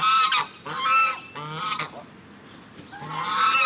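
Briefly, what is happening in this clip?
Domestic white geese honking.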